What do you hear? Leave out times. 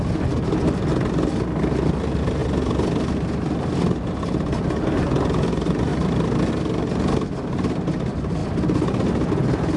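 Tracked armoured personnel carrier driving across rough ground, heard from on top of its hull: a steady, loud mix of diesel engine and running-gear noise.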